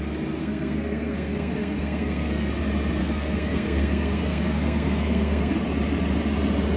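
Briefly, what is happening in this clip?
Hydraulic power equipment running steadily under load, most likely the excavator's diesel engine and pump driving the pipe-bursting pull.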